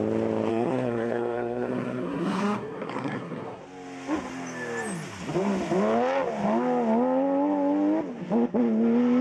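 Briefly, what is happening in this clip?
Several rally cars driven hard on special stages, engines revving at high throttle with the pitch climbing and dropping through gear changes and passes.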